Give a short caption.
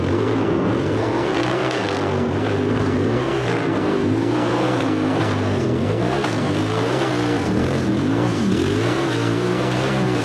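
UTV engines revving hard on a steep dirt hill climb. The pitch surges up and falls back again and again with each stab of the throttle.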